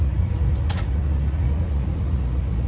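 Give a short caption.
Small clicks and taps of fiber-splicing tools being handled.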